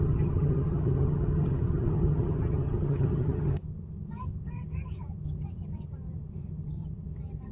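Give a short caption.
Road noise inside a moving car.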